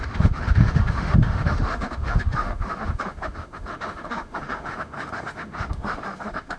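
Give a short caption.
A flock of domestic ducks quacking and chattering continuously, many calls overlapping.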